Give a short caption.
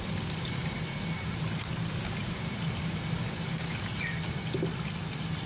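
Water from a garden hose running and splashing as small mackerel are rinsed and cleaned by hand.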